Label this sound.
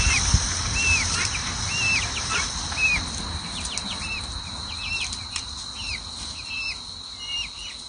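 chicken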